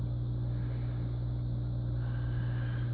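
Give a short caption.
Aquarium air pump humming steadily, with the air stone bubbling in the tank.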